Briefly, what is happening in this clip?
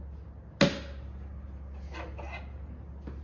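Sharp knocks and clacks of tools and parts being handled on a benchtop router table while the bit is set up.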